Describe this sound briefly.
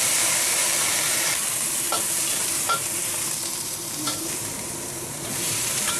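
Oil sizzling loudly in a hot wok as vegetables go in.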